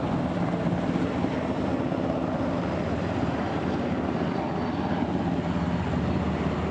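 Two JASDF UH-60J Black Hawk rescue helicopters flying low in formation: loud, steady rotor and twin-turboshaft engine noise.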